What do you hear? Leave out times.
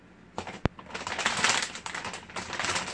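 Metallised anti-static plastic bag crinkling and crackling as a graphics card is worked out of it, in dense bursts.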